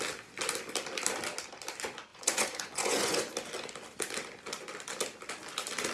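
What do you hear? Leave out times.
Snack packaging crinkling and rustling: a wrapper or bag being handled in dense, irregular bursts, with two short lulls.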